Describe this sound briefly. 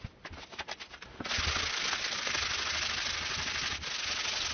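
Sandpaper rubbed by hand along an oak tool handle, rasping in long back-and-forth runs with short pauses.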